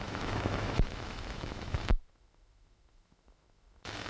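Hiss of an old optical film soundtrack with two sharp pops about a second apart, the second the louder. The sound then drops out almost entirely for nearly two seconds before the hiss returns.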